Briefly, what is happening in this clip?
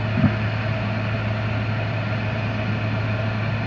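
Steady machine hum.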